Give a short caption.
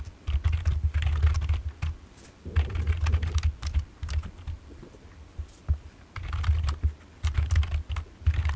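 Typing on a computer keyboard.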